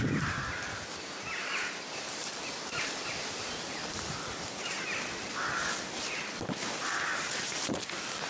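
Footsteps pushing through tall grass and bushes, with leaves rustling against the microphone and a few sharp cracks, the loudest about eight seconds in. Crows caw a few times in the background.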